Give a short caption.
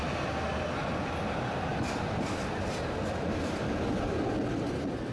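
A vintage PCC streetcar running along street track amid city traffic.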